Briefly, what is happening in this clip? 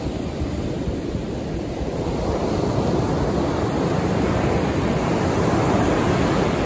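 Ocean surf breaking and washing up a sandy beach.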